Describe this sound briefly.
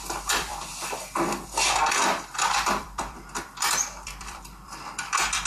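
Irregular clinks, rattles and clatter of kitchen items (bottles, utensils, packets) being grabbed off a counter and handled, heard through a TV speaker.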